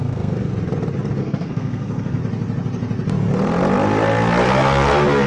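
Honda Beat scooter's single-cylinder engine breathing through an aftermarket stainless racing exhaust: it drops back to idle, then a little over halfway through is revved up quickly and held at high revs.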